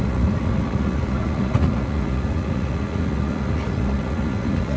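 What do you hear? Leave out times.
Cabin noise of a Bombardier CRJ-200 regional jet at takeoff power.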